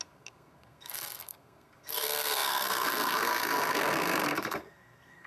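Milwaukee M12 cordless 3/8-inch ratchet running for about two and a half seconds as it drives a hex-head lag screw into a wooden beam, then stopping with the screw still not fully seated: the ratchet cannot drive it any further. A short burst of the tool comes about a second before the main run.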